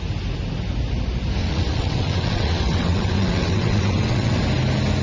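Passenger train carriage pulling out of a station and gathering speed: a rushing rumble that grows louder, joined about halfway through by a steady low hum.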